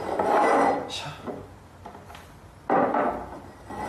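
Ceramic mugs being slid and set down on a wooden tabletop: a scrape in the first second, then two sharp knocks just under three seconds in.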